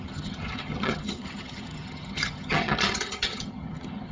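A few light clicks and taps of hand tools being handled against sheet metal, the loudest a short cluster a little under three seconds in.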